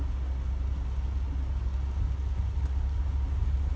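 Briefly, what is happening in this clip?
Truck cab interior while driving on a wet road.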